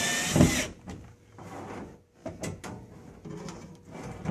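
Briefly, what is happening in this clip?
Cordless drill driving a screw through a sheet-metal heat shield into the wall.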